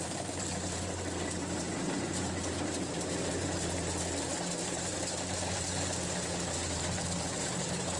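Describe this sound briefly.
Kubota DC70 Plus rice combine harvester running: its diesel engine and machinery give a steady, loud low hum with a rattling hiss over it.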